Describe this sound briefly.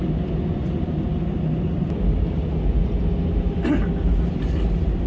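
Cabin noise of an Airbus jet airliner taxiing: a steady low hum and rumble from the idling jet engines and the rolling airframe.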